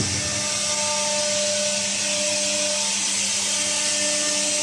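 Fiber laser welding machine running with its cooling fans going: a steady hiss with a few faint steady hum tones underneath. A short low thump comes right at the start.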